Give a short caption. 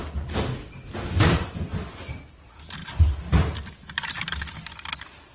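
Hand rummaging through plastic toys on a shelf: irregular knocks, bumps and rustling.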